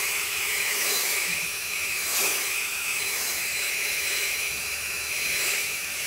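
Small handheld hair dryer blowing a steady hiss of air with a thin high whine, heat-setting fresh airbrush paint on a wooden fishing lure. Its rush swells and fades gently every half second or so as it is moved over the bait.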